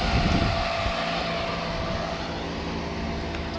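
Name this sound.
motorboat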